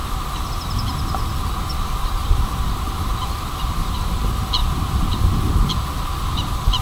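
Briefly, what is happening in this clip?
Small birds chirping.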